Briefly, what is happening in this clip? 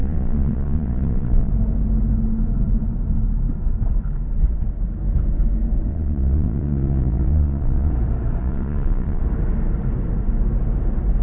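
A car driving: steady low road and engine rumble.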